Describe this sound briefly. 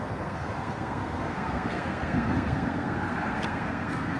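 City road traffic.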